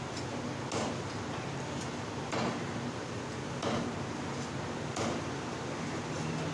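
Meat cleaver chopping through a rack of mutton ribs into a round wooden chopping block: five sharp chops, about one every second and a half.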